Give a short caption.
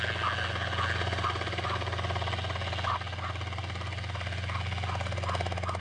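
Light training helicopter hovering close to the ground, its rotor and engine making a steady drone with a fine, even beat.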